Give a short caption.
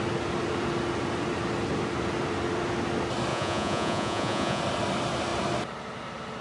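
Steady mechanical hum of running machinery with one held tone.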